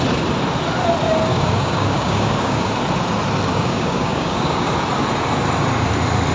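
Roadside street traffic: a city bus's diesel engine running close by, over a steady wash of road noise from passing vehicles.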